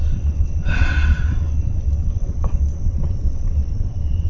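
Steady low rumble inside a car's cabin, with a person's short breathy exhale about a second in and a faint click a little later.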